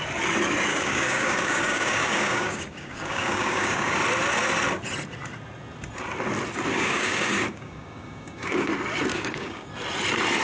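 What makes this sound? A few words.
RC car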